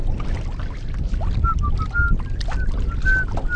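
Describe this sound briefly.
Wind buffeting the microphone over choppy water slapping and splashing against the side of a small boat.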